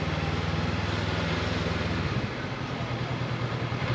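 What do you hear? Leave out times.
Honda CB500X parallel-twin motorcycle engine running on the move, its note stepping up and down as speed and gears change, over a steady rush of road noise.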